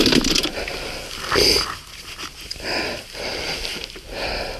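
A rider breathing hard into the helmet, about one heavy breath every second and a half, with a short clatter about a quarter of half a second in.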